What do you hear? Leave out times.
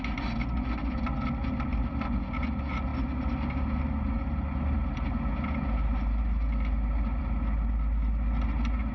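Off-road vehicle engine running steadily while riding a dirt trail, with a heavy low rumble underneath.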